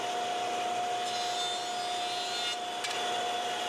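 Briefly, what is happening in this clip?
Woodworking jointer switched on.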